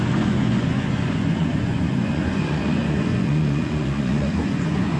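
A motor running with a steady low hum.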